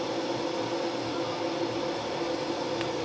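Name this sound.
TIG welder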